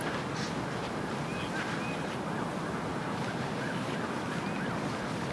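Steady outdoor background hiss, with small, short bird chirps now and then.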